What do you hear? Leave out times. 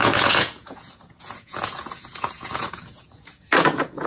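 A deck of tarot cards being shuffled by hand.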